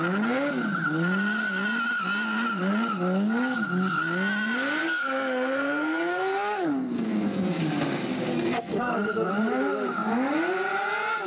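Stunt sport bike's engine revving up and down about once a second while its rear tyre squeals at a steady high pitch, drifting in tight circles on asphalt. Past the middle the squeal and revs break off for about two seconds, with a sharp click. Then the revving and squeal return, ending in a long rising rev.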